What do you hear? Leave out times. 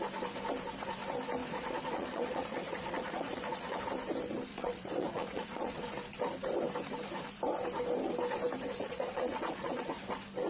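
Wooden spatula scraping and tapping against a nonstick pan while khoya, milk cooked down to soft solids, is stirred and pushed together on a low flame.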